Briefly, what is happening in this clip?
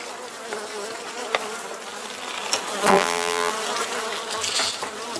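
Honeybees buzzing steadily in an open hive.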